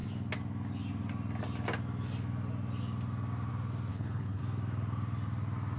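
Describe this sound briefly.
A small engine running steadily with a low, even drone.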